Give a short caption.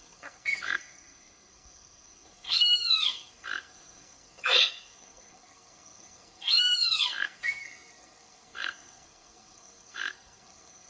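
Toco toucan calling.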